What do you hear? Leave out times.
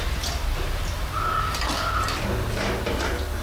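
Liquid dripping and pouring into an open pressure cooker as tamarind is squeezed into the sambar, with scattered clinks and knocks of a steel cup and spice jars.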